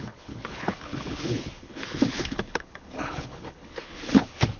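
Plastic center-console tray of a 2019 Ram 1500 being handled and slid forward: scattered knocks, clicks and scrapes of plastic, with two sharper knocks near the end.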